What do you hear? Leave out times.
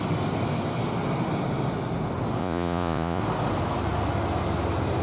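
Diesel engines of a convoy of heavy trucks, led by a Hino 500 tractor unit hauling an excavator attachment, running steadily as the trucks approach.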